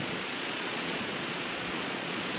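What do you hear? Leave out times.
Ocean surf breaking and washing on a beach, a steady rushing wash of water.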